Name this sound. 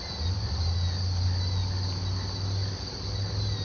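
cricket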